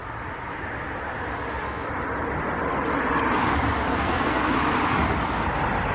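Road traffic on a main road: a passing vehicle's tyre and engine noise that grows louder over the first few seconds and stays loud.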